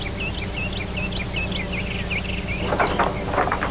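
Songbird chirping faintly, a quick run of short high chirps. About three seconds in, a few footsteps on stone paving.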